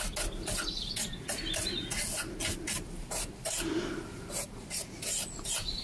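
Bristles of a small paintbrush sweeping dust off a PC motherboard: a quick run of short, faint brushing strokes, about three or four a second, thinning out near the end.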